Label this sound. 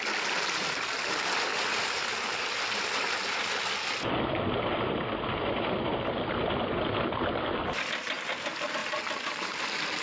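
crow, water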